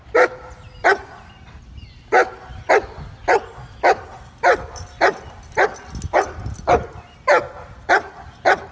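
A dog barking over and over in a steady rhythm, about three barks every two seconds, with one short pause near the start.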